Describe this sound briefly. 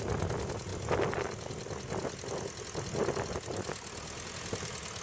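1955 Ferguson TEF20's four-cylinder diesel engine running steadily under load as the tractor pulls a mounted plough through the soil.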